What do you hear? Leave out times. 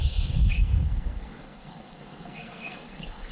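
Wild birds chirping in the riverside brush.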